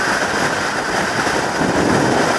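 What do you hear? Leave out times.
Steady wind rush and road noise of a 2003 Yamaha YZF600R Thundercat sport bike cruising at motorway speed.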